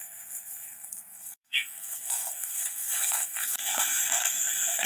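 Footsteps crunching through dry bamboo leaf litter, faint rustling with two sharp crackles about four and five seconds in.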